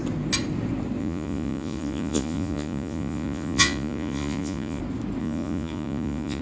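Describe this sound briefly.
A fork clinking against a plate several times as spaghetti is eaten.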